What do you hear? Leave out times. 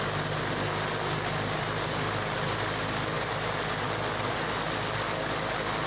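Wall-mounted shutter exhaust fan running steadily.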